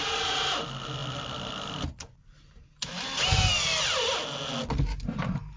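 Power drill running in three short bursts, its motor whine sagging and falling in pitch as it slows in the last one; a few weaker knocks follow near the end.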